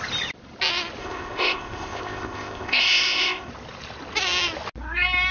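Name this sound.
cat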